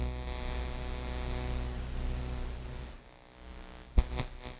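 Electrical hum and buzz on a cheap wireless clip-on microphone. It starts with a sharp knock, runs steadily for about three seconds and then fades. A few sharp clicks follow about four seconds in.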